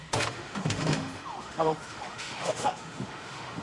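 A siren, with several sharp knocks and bangs in the first second or so.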